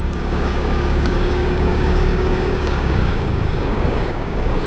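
Adventure motorcycle riding on a rough road: a steady, low rumble of engine and wind noise.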